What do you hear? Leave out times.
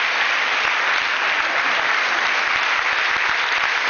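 Audience applauding, many hands clapping in a steady, unbroken round.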